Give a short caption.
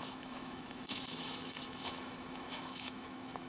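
Kitchen knife cutting and scraping at the plastic shrink-wrap on a cardboard software box.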